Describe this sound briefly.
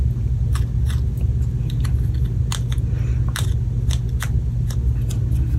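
Paper being worked by hand during crafting: irregular small scratchy clicks and rubs, scattered throughout, over a steady low hum.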